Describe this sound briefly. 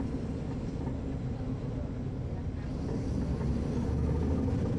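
Caterpillar C13 ACERT inline-six diesel of a 2009 NABI 40-SFW transit bus, heard from the rear seats as the bus drives along.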